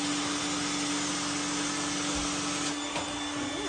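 Vacuum cleaner running steadily: an even rushing noise over a constant hum, with a lower hum dropping out about three quarters of the way through.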